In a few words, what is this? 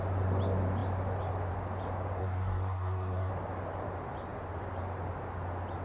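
bird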